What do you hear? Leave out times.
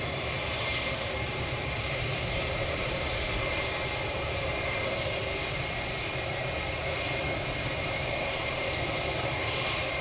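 Airbus A330 jet airliner on final approach, its engines a steady noise that holds at one level throughout.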